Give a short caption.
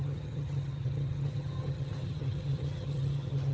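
GEK-class diesel-electric locomotive idling with the train at a standstill: a steady low engine rumble that holds even throughout.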